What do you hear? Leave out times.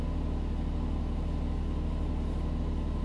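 Steady low mechanical hum made of several steady tones, strongest in the low range, unchanging in level.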